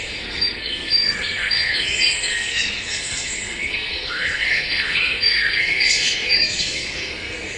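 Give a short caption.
A chorus of songbirds chirping and trilling, many short overlapping calls.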